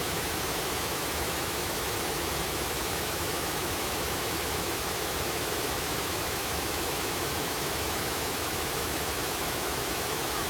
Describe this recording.
waterfall, Zoom H2n MS+ XY+Spatial audio